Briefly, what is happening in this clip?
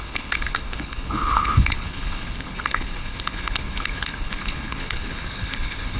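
Raindrops tapping close to the microphone: scattered, irregular sharp ticks over a low wind rumble.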